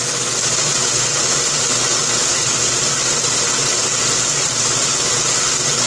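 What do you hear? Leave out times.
Old top-loading washing machine running empty, with a stream of water pouring into the tub: the steady rush and splash of falling water over a constant mechanical hum.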